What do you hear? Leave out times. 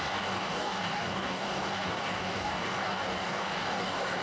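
JR East E657 series limited express electric train passing at speed.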